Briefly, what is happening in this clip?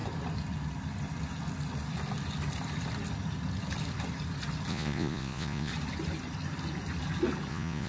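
Tap water running and splashing into a stainless steel sink as cooked noodles are rinsed and worked by hand in plastic colanders, with a few light knocks of the colanders.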